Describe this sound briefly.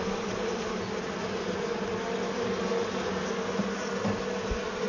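A mass of honey bees buzzing in one steady, unbroken hum with a clear low pitch, a colony stirred up as its hive is opened and smoked for the honey harvest. A few faint ticks sit under the hum.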